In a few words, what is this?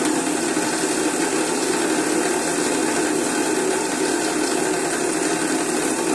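grinder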